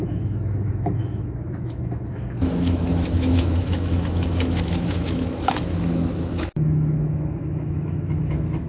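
A couple of knife strokes knocking on a wooden cutting board as zucchini is chopped, then ground meat sizzling and crackling in a cast-iron skillet on a propane camp stove, which cuts off suddenly near the end. A steady low hum runs underneath.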